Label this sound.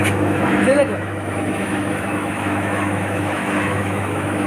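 roaster machine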